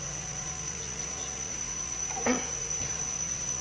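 Steady electrical mains hum with a thin high whine above it, and a short faint sound about two and a half seconds in.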